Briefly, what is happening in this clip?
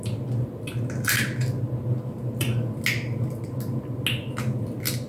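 Blue crab shells cracking and snapping as they are broken apart by hand for eating: a run of sharp, irregular cracks with wet squishes between them.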